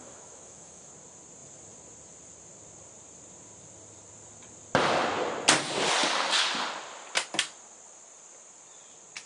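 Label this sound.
rifle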